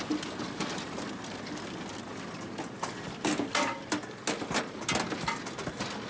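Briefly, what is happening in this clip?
Potatoes tumbling and knocking against the bars of the moving sorting table on a Hagedorn Wisent potato harvester: many small irregular knocks and rattles over the steady hum of the running machine.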